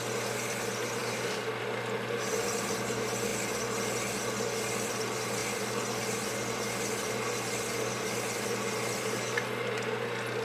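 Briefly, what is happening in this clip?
Sunnen LBA-666 power hone running steadily, its stones abrading the bore of a Suzuki TS 125 two-stroke cylinder as the cylinder is stroked back and forth along the spinning mandrel: a constant motor hum with a faint, evenly repeating scrape. This is the finish honing that brings the bore to its final piston clearance.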